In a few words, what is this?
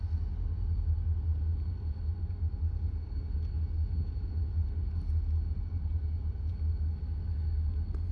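drone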